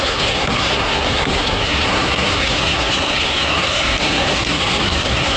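Rain falling, a faint steady hiss, with four sharp taps of single heavy drops landing close by.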